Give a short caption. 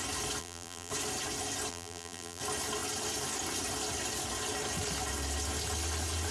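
Beko WTKB4011W front-loading washing machine on its wash cycle: soapy water sloshing in the turning drum.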